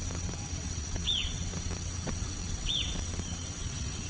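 A bird twice gives a short, high call that slides downward, about a second and a half apart, over a steady high-pitched insect drone and a low rumble of outdoor background noise.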